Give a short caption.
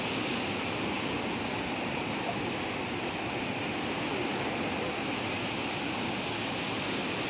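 Steady rushing of turbulent water pouring through the open gates of a river barrage, churning white as it is released into the canals.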